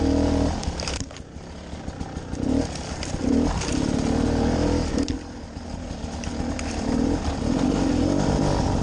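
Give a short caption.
Two-stroke dirt bike engine, a Beta 300 RR, revving in uneven surges and easing off again, with a few sharp knocks along the way.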